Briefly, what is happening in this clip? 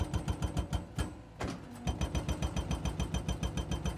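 Cat H120 hydraulic hammer on a Cat 320 excavator breaking rock.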